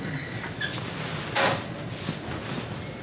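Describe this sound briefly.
A few brief sharp knocks or clatters, like household handling sounds, over quiet room noise.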